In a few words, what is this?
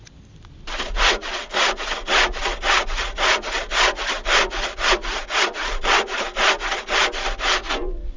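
handsaw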